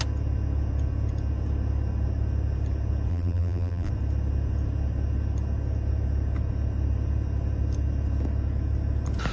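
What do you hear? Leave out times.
Steady low rumble of a vehicle running, heard from inside.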